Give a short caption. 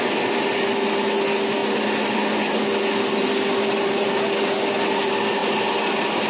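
KFQ-model paperboard slitter-rewinder running steadily: a continuous loud machine noise with a low hum and a higher tone that fades in and out.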